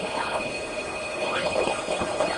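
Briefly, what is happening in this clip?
Stepper motors of a home-built CNC router whining as the machine jogs its axes.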